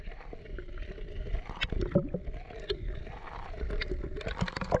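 Water sloshing and splashing around a waterproof camera held half-submerged at the waterline, with a wavering hum under the wash and many sharp splashes and clicks.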